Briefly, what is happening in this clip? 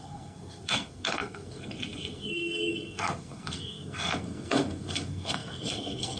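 Screwdriver driving a screw to fix the drum unit in a Kyocera TASKalfa copier.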